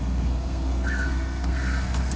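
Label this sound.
boat motor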